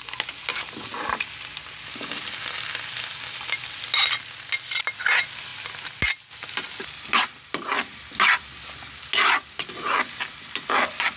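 Cubed bottle gourd sizzling in hot oil in a frying pan while a metal spatula stirs it, scraping and clacking against the pan in quick, irregular strokes. The stirring stops near the end, leaving a quieter steady sizzle.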